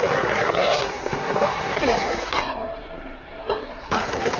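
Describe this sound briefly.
Skateboard wheels rolling on concrete, with the sharp clacks and snaps of tricks: tail pops, the trucks scraping along a ledge, and wheels slapping down on landings.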